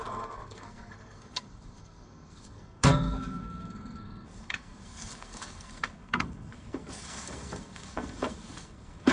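Sharp metal clanks, a loud one with a short ring about three seconds in and another near the end, with scraping and shuffling between: hand tools working an SM465 transmission's bell housing loose from the engine block's dowels.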